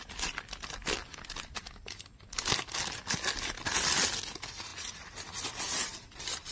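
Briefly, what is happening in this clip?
Paper and plastic packaging of a piston ring set being torn open and unwrapped by hand.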